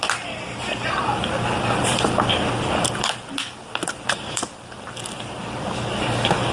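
Drinking from a plastic water bottle: scattered sharp clicks and crackles from the bottle and mouth, most of them near the middle, over a faint low hum.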